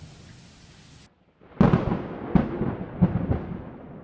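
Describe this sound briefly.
Thunderstorm: rain with rolling thunder.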